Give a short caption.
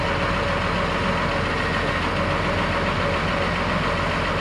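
Case 1085B excavator's Cummins 938 six-cylinder diesel running steadily while the boom and bucket are worked, its note shifting a few times.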